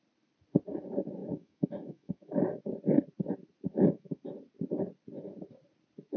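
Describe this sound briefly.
Fine nib of a Montblanc Le Petit Prince fountain pen scratching on notebook paper as it writes Korean characters by hand.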